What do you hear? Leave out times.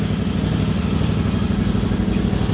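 Straight-piped Briggs & Stratton Vanguard V-twin engine in a garden tractor running steadily at idle.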